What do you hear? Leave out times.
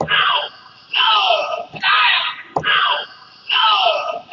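Samples triggered from Akai MPC drum pads.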